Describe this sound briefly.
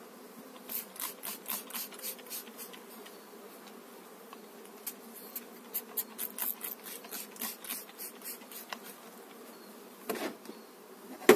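Honeybees buzzing around an open hive, a steady hum that swells and dips.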